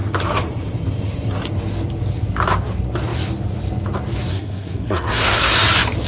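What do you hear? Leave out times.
Hands crumbling and squeezing lumps of dry red dirt in water in a plastic basin, with small crackles and wet squishes as it breaks down into a paste.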